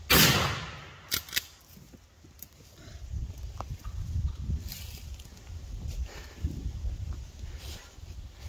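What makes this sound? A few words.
shotgun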